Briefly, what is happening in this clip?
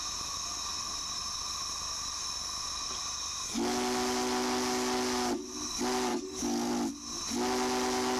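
Steam whistles on a manifold rig blowing on live steam. A high-pitched whistle sounds steadily.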